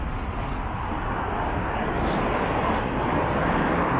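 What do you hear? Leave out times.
Street traffic: cars and buses passing close by on a city road.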